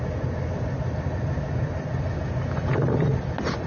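Clinks and knocks of steel gears as a timing idler gear is fitted onto its hub on a diesel engine's front plate: one heavier knock about three seconds in, then a couple of sharp clicks. A steady mechanical hum runs underneath.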